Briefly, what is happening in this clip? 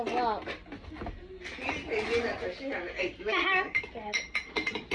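A young child's voice.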